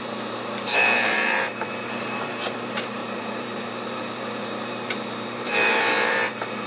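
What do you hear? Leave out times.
Surface grinder running, its spindle motor giving a steady hum while the table traverses.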